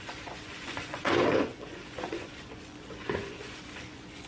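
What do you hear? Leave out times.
A clear plastic tub knocking and scraping against an acrylic enclosure as it is tipped.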